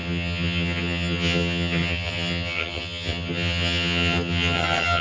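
Mountain bike descending a wet trail at speed: wind rushing over the handlebar-mounted camera, over the rumble and rattle of the bike's tyres and frame on rough wet ground. A pitched sound comes in near the end.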